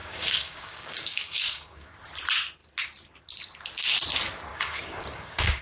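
Glossy sequin-filled slime being stretched and pulled, giving a run of small wet pops and crackles as air pockets snap. About five and a half seconds in, a heavier plop comes as the stretched mass falls back onto the pile.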